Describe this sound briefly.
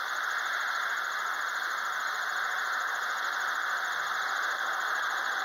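Steady outdoor ambience.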